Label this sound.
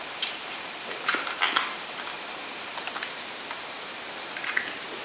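binoculars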